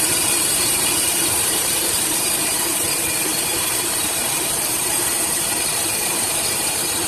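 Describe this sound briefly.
Horizontal band sawmill running, its blade cutting lengthwise through a large timber slab: a steady machine hum with a high hiss.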